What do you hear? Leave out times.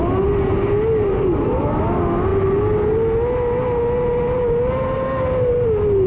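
Onboard sound of a 600cc micro sprint car's motorcycle engine racing at high revs.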